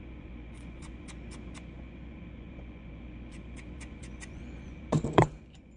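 Rapid light clicks, a few to the second, in two short runs: the fire button of a box mod being pressed over and over to pulse a freshly built rebuildable-atomizer coil until it glows. A brief louder sound comes about five and a half seconds in, then one more click.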